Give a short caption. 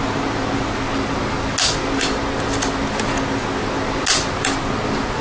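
Compur leaf shutter of a Rolleicord twin-lens reflex camera being worked by hand.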